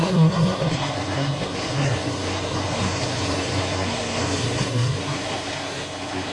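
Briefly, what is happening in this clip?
Tunnel-hull speedboat engine running hard at speed over a steady hiss of water and spray.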